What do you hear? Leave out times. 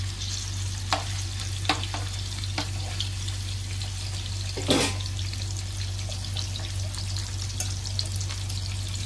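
Small whole river fish shallow-frying in hot oil in a nonstick frying pan, a steady sizzle over a low hum.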